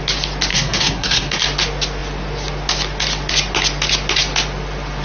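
A deck of tarot cards being shuffled by hand: two runs of quick, crisp card slaps and riffles, each lasting under two seconds, with a short pause between them.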